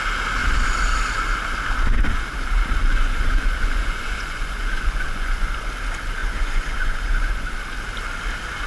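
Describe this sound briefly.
Wind buffeting the microphone, with the sea washing against the shore rocks.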